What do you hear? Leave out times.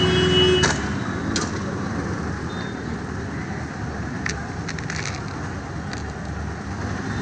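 Steady rumble of road traffic passing close by.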